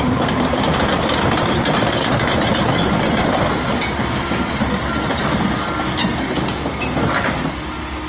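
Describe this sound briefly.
Terex/Yanmar TC125 tracked excavator running steadily while working.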